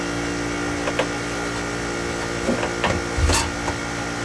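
A few short metal knocks and clunks as a rebuilt generator armature is handled into place against the engine's flywheel, the last around three and a half seconds in the loudest, over a steady hum.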